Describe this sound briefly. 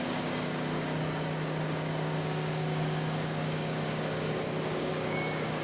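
A truck engine running steadily under a tableau float, its low hum drifting slowly in pitch.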